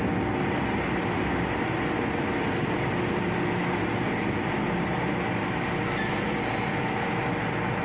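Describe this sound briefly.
MTR M-Train electric multiple unit running, heard from inside the car: a steady rumble of wheels on rail and running gear with a faint hum.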